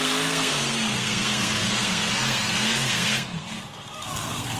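Competition pulling tractor's engine running flat out under load, its pitch wavering. About three and a half seconds in the engine note drops away sharply, leaving falling whines as it winds down.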